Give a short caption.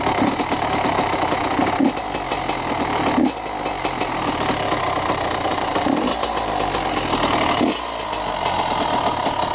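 A motorcycle engine running at a steady pitch.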